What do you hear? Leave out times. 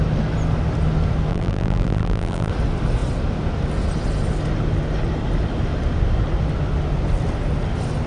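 Steady rushing of water churning out below a dam.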